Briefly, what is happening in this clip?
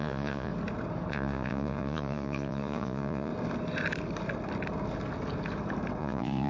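Wind on the microphone and choppy water against a fishing kayak, with a steady low hum underneath and scattered sharp clicks.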